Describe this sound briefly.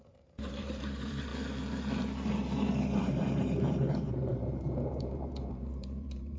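Kitchen faucet running a strong stream into the sink.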